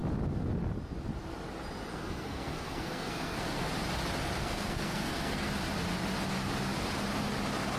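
Air ambulance helicopter flying away after takeoff: a steady low rumble of rotor and engine, dipping a little about one and a half seconds in and then slowly building again. Wind buffets the microphone.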